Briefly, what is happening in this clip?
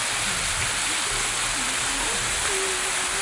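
Rushing water of a rocky forest stream, a loud steady hiss.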